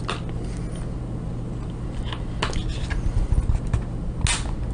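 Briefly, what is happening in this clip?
Plastic clips of an Nvidia Shield TV Pro's case snapping and clicking as the shell is pried apart by hand.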